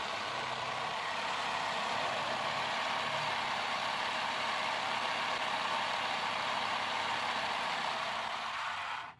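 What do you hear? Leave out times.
Motor-driven LEGO model of a Toyota 4A-GE inline-four engine running: its plastic pistons, crank and valvetrain clatter and whir steadily.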